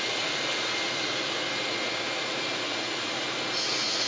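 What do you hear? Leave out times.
Table saw switched on and spinning up to speed.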